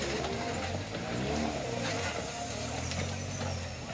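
Engine of a tube-framed 4x4 trial buggy revving as it crawls over rough ground, its note rising and falling with the throttle.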